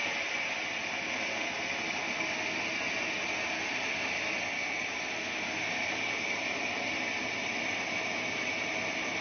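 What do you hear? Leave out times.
Sawmill band saw cutting lengthwise through a thick acacia timber: a steady hissing whine with one high tone held constant throughout.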